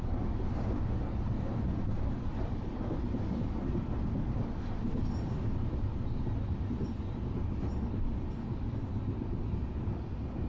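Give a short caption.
Passenger train running at speed, heard alongside the coach: a steady rumble of wheels on the track.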